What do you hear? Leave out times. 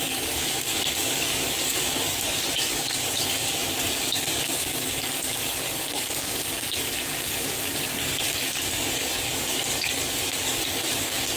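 Corn fritters frying in shallow hot oil in an enamelled cast-iron skillet.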